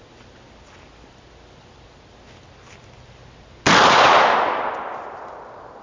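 One shot from a 20-gauge Stoeger M3020 shotgun firing a handloaded Thug Slug, about three and a half seconds in: a sharp report that dies away over about two seconds.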